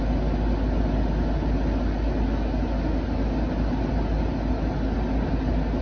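Steady low hum with hiss, unchanging, with no distinct events: constant background machine or room noise.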